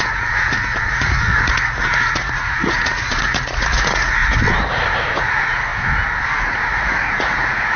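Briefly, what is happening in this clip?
Crows cawing continuously, many calls overlapping.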